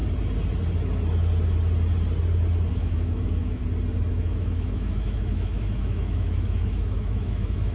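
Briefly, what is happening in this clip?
Bus engine and road rumble heard from inside the cabin while driving in slow traffic. The low rumble is steady and swells several times as the engine pulls harder.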